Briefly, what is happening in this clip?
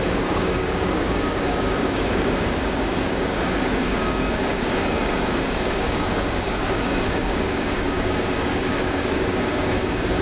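Tea-processing machinery running: a loud, steady mechanical din from conveyors and a rotating metal drum, with a faint steady whine.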